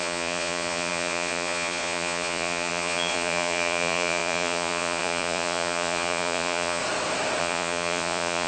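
Shark Navigator Lift-Away Professional NV356E upright vacuum cleaner running steadily: an even rush of air with a constant motor hum and a fainter high whine.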